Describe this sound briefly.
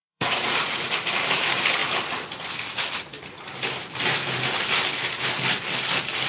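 Irregular rustling and light clattering: handling noise of things being moved and rummaged through.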